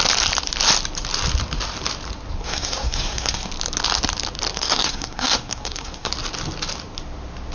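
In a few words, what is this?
plastic bag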